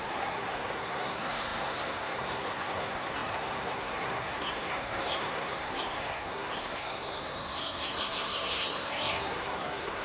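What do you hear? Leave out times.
Riverside ambience: a steady rush of flowing river water.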